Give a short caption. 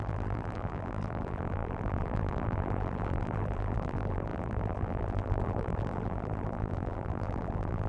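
Erupting volcanic vent.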